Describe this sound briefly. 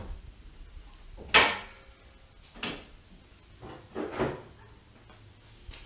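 Knocks and clunks as the hood of a 2012 Scion tC is released and raised.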